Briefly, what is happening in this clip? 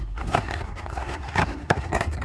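Clear plastic blister packaging crackling and a cardboard backing card tearing as a die-cast toy truck is pulled out by hand, a dense run of sharp crackles and snaps.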